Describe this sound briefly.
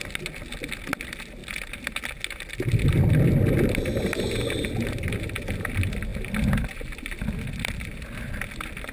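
Underwater sound through a camera housing: a steady scatter of sharp clicks and crackles.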